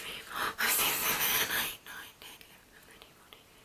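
A woman whispering briefly under her breath for about a second, then near silence.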